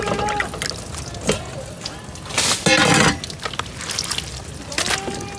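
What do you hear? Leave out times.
Boiled cassava leaves rinsed by hand in a steel bowl of water: water splashing, trickling and dripping as the leaves are squeezed and lifted, with a few louder splashes.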